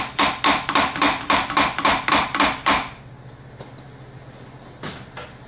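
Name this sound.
hammer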